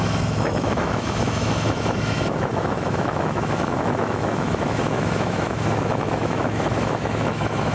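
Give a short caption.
Steady engine hum of flight-line ground equipment running, dense and continuous, its mix changing abruptly several times.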